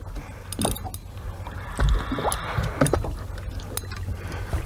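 Water lapping and gurgling against a small boat's hull over a steady low rumble, with a few scattered light knocks.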